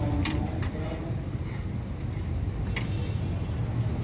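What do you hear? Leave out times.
A metal spatula clicks sharply against a large steel tawa a few times as beef liver is stirred on it. Under it runs a steady low street-traffic rumble.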